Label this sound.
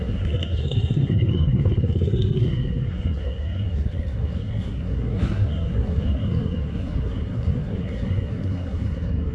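vehicle engine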